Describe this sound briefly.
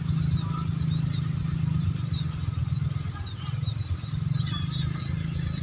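A flock of munias twittering, with many short high chirps overlapping throughout, over a steady high insect-like whine and a low rumble.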